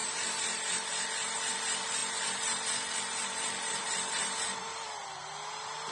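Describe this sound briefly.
Corded electric hand drill spinning a drill bit in the square hole of a creeper's metal frame tube, taking off metal to open the hole up for a caster stem.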